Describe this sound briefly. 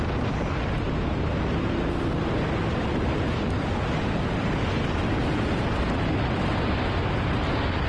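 Can-Am Maverick X3 X rc Turbo RR side-by-side driving on a dirt trail: its turbocharged three-cylinder engine running under way, with tyre and wind noise.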